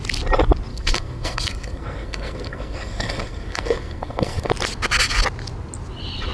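Footsteps and camera-handling scrapes and knocks from someone walking with a handheld camera, an irregular run of clicks that stops about five and a half seconds in. Near the end, a brief high bird chirp.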